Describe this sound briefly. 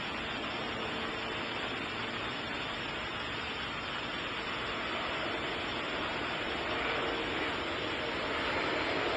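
Boeing 747-400 freighter on final approach.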